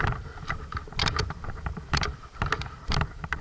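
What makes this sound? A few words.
clicks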